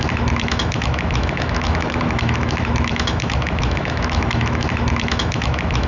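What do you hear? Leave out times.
Computer keyboard typing.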